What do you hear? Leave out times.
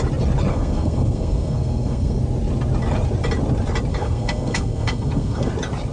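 Pickup truck driving on a rough dirt road, heard from inside the cab: a steady low engine and road rumble with frequent sharp clicks and rattles, gradually getting quieter.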